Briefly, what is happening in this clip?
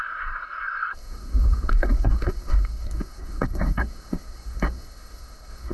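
Scattered single sharp clicks over a steady hiss.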